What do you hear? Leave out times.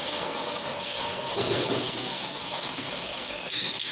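Fried rice sizzling in a hot wok while a metal spatula and ladle scrape and clank against the pan, stirring it over and over.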